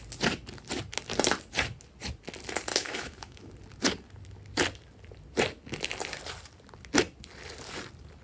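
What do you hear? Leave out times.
Hands squeezing, pressing and stretching a thick glossy slime, giving sticky clicks and crackles.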